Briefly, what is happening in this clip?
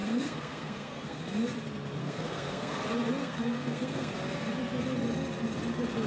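Several Yamaha two-stroke racing motorcycle engines warming up, revved again and again, their pitches rising and falling and overlapping.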